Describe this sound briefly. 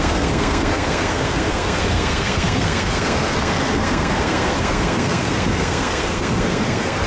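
Waves breaking in rough inlet water, with wind buffeting the microphone.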